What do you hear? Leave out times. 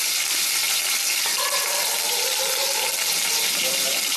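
Sliced onions and green chillies sizzling in hot oil in a pressure cooker, a steady frying hiss as they are stirred.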